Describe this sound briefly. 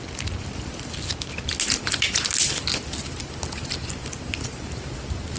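Slime being squeezed, pulled and stretched by hand: sticky pops, clicks and crackles in scattered clusters.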